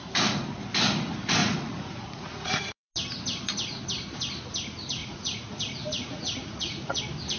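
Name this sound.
cleaver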